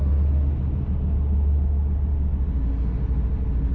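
Steady low drone of a semi truck's engine and road noise heard from inside the cab while driving at highway speed.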